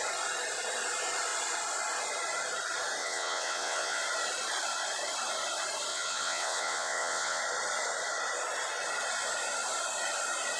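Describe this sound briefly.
Handheld hair dryer running steadily, blowing into a dog's coat to dry it after a bath: an even whoosh of air with a faint steady whine.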